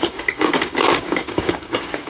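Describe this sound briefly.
Hands rummaging among the tools in the pockets of a Veto Pro Pac XXL-F tool bag.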